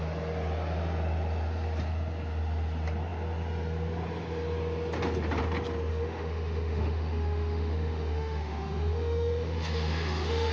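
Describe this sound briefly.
Bobcat S300 skid steer's diesel engine running steadily with a constant hydraulic whine as the grapple saw works logs.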